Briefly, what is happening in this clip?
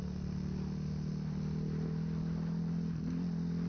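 Dirt bike engine running at a steady cruising throttle, heard from the rider's own bike.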